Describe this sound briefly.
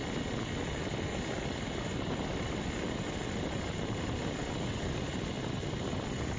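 Motorbike running at road speed, heard from the passenger seat, with steady wind rushing over the microphone.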